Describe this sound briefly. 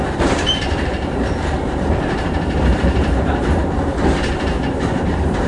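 Sakamoto Cable funicular car running on its track, heard from inside the car: a steady rumble of the ride, with a few clicks and several brief high squeaks.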